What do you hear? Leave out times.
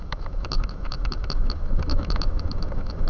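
Wind buffeting and road rumble on a camera riding on a moving scooter, with a fast, continuous patter of small clicks and rattles.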